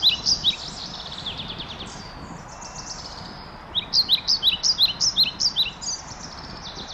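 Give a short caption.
Wild songbirds singing: three phrases of quick, high, repeated notes, with faster trills between them.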